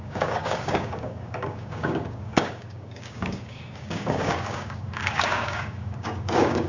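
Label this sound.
packaging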